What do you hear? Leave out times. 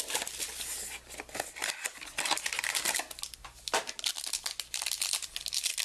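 Hands tearing open and crinkling the foil wrapper of a Panini Prime Signatures football card pack, in repeated crackling rustles.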